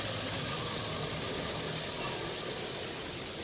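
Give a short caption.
Polaris Ranger 150 EFI's small single-cylinder four-stroke engine idling steadily.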